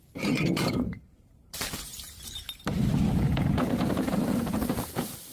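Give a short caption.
A run of about ten separate smashes and crashes, each starting suddenly and trailing off in scattering debris and splatter: glass bottles and jars shattering, and soft, filled things bursting on hard paving.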